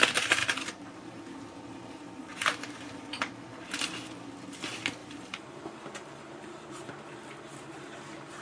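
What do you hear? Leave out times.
A kitchen knife slicing a raw salmon fillet, its blade clicking and tapping on a wooden cutting board.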